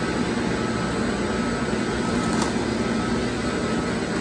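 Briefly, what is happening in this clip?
Steady, loud drone of plant-room machinery with several steady hums, air compressors running in the chiller plant.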